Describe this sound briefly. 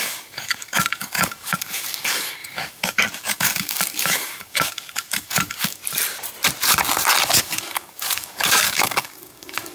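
Irregular rustling, scraping and crunching: a dense run of short scrapes and crackles.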